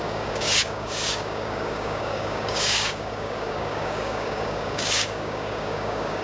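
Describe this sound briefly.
Bobcat skid steer engine running steadily.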